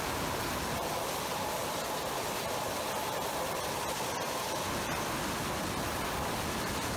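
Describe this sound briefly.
Propane forge burner with a Hyper Force nozzle, which mixes the propane with a jet of 100 PSI compressed air, firing at full blast. It makes a steady, even rushing noise that does not change.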